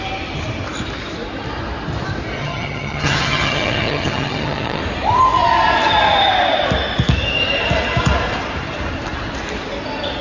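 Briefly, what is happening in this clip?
Indoor volleyball play in a large hall: the ball is struck and bounced on the hardwood floor, with sharp hits scattered through. Players shout calls, and the sound echoes around the hall.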